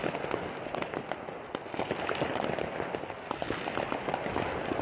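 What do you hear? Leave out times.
Fireworks going off without pause: many sharp bangs and crackles overlapping one another, from aerial shells bursting all around.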